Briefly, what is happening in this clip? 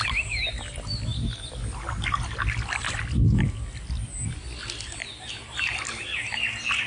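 Shallow muddy water splashing and sloshing as hands grope in it and a carp is handled into a plastic tub.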